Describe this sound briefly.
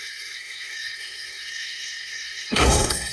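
Steady woodland ambience of insects chirping in a continuous chorus.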